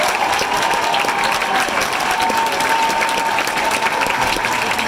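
Audience applauding at an opera curtain call: dense, steady clapping with no break.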